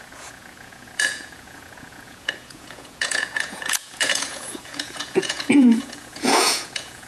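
Hard plastic toys on a baby's activity centre being knocked and rattled: scattered clicks and clatters, one sharp click among them. There is a short vocal sound about five and a half seconds in and a brief breathy hiss just after.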